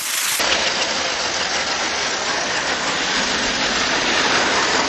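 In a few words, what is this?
RC car motor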